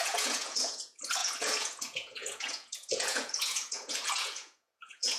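Water sloshing and splashing in a stainless steel bowl as hands swish and rub raw chicken wings in lemon water. It comes in a run of uneven strokes, with a brief pause near the end.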